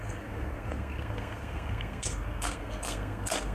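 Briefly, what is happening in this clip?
Chewing of crunchy green papaya salad with rice noodles.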